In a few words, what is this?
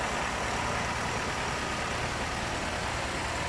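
tractor engine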